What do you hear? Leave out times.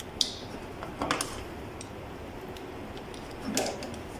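Small scattered clicks and brief plastic rattles from a microwave oven's high-voltage fuse holder and its wires being handled.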